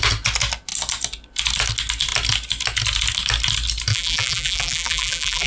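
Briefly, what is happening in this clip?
Fast, continuous typing on a GK61 keyboard fitted with clicky mechanical switches, a dense run of sharp high clicks broken by a few brief pauses.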